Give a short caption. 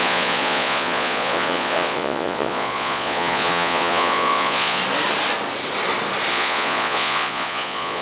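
Loaded freight train of covered hopper cars rolling past, steel wheels clattering over the rail joints in a steady stream of clicks, with a brief wheel squeal now and then.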